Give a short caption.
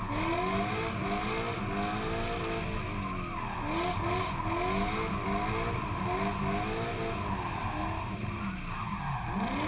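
Race car engine revving up and down hard.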